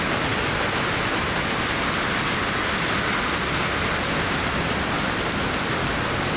New York City Police Department (NYPD) sirens and car horns honk as a thunderstorm passes through Central Harlem, NYC. Raining and ~70 degrees F. Tascam Portacapture X8, A-B internal mics facing north out 2nd floor apartment window, Gutmann windscreen, Manfrotto Nanopole. Normalized to -23 LUFS using DaVinci Resolve Fairlight.